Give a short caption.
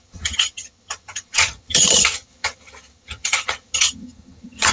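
Bubble wrap being handled and pulled open by hand.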